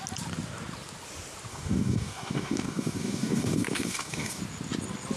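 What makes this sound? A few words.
animal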